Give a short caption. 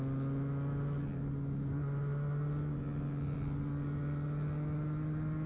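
Benelli Tornado motorcycle engine pulling at highway speed, heard from the rider's seat: a steady engine note that climbs slowly as the bike accelerates.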